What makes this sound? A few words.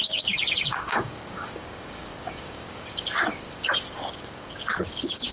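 bird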